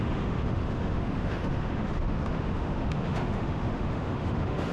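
Steady rush of wind and water around a small boat, with a few faint knocks.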